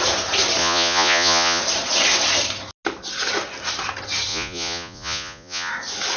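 A hand rubbing and turning dry spice powder and flour, moistened with a little oil, against a stainless steel bowl, a gritty rustling scrape. It is even at first, then after a brief break comes in separate strokes about twice a second.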